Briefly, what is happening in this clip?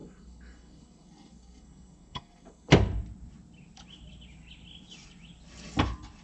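Scattered sharp knocks and clanks of a replacement rear air strut and hand tools being worked into the rear suspension mounts.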